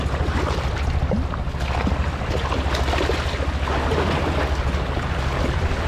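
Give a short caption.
Water splashing and sloshing irregularly as a person wades chest-deep through a muddy river, over a steady low rumble of wind buffeting the microphone.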